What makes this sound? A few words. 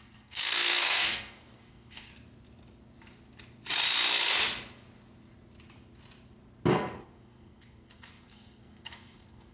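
power drill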